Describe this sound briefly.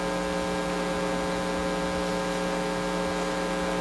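Steady electrical mains hum, several fixed tones over a faint hiss.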